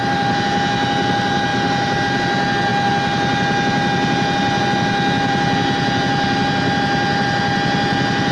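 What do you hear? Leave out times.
CH-47 Chinook helicopter in flight, heard from inside its cabin with the rear ramp open: a loud, steady rumble of engines and rotors with a steady high-pitched whine over it.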